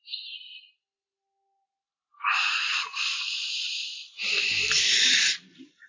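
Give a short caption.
A person's breathy sounds: two long exhalations.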